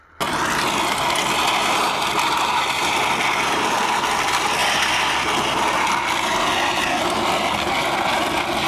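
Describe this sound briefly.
Steady rolling and scraping noise as a plastic toy four-wheeler is towed over rough asphalt.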